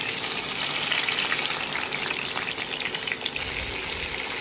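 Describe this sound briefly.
Spice-rubbed whole fish frying in hot mustard oil in a pan: a dense sizzle with crackling.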